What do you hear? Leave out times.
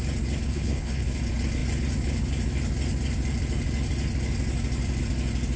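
A Ford V8 fitted with Holley Sniper EFI, in a Factory Five Cobra roadster, idling steadily.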